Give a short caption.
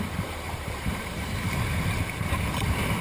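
Mountain torrent rushing steadily over stones, with a few sharp clicks and knocks over it.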